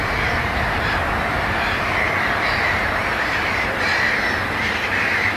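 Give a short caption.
Wetland bird chorus: many birds calling at once, a steady, dense mass of overlapping calls.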